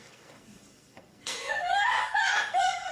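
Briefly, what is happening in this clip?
A woman's voice in wordless theatrical vocalizing.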